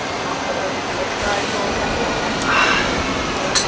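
Outdoor street ambience: a steady hum of city traffic with faint voices of people nearby, rising briefly for a moment about three seconds in.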